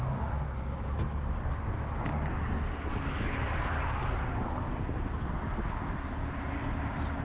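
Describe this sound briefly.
Motor-vehicle traffic: a steady low engine rumble, with the noise of vehicles swelling and fading several times as they pass.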